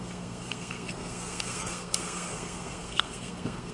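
Steady low background hum with a faint hiss and a few faint, scattered clicks.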